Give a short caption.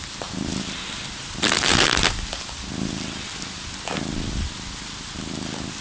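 Domestic cat purring close to the microphone.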